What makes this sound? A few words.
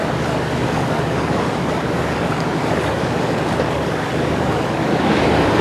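boat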